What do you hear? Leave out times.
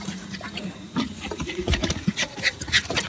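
Scattered sharp clicks of a lamb's hooves on a concrete patio, mixed with short sounds from a small dog playing with it.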